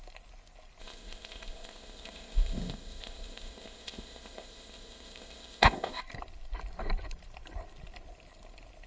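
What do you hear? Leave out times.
Underwater sound heard through a camera's waterproof housing.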